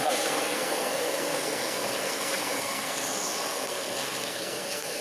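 Steady outdoor background noise, an even hiss-like hum, with one sharp tick about a third of a second in and a faint brief high-pitched chirp around three seconds in.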